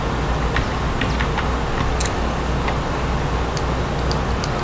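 Computer keyboard keys clicking now and then, a few scattered irregular taps, over a steady low hum.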